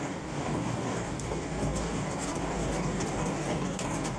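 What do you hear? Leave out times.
Hail and heavy rain drumming on a car, heard from inside the cabin: a steady rush of rain with frequent sharp ticks of hailstones striking the roof and windshield.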